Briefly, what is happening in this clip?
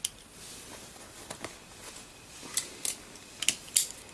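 Plastic and metal Beyblade Burst parts, the layer, forge disc, frame and driver, being handled and snapped together.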